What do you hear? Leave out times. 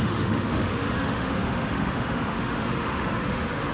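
Tram running away along the track, its rumble and a faint steady whine fading steadily as it goes.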